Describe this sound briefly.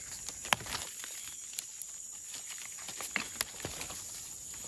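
Scattered footsteps and rustling in undergrowth, with a few sharp snaps, over a steady high-pitched insect drone.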